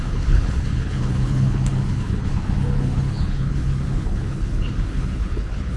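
Low, steady traffic rumble, with a few faint short bird chirps.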